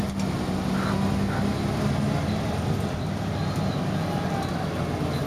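Volvo B10B bus's six-cylinder diesel engine running steadily under way, a low drone with road noise heard from inside the passenger saloon.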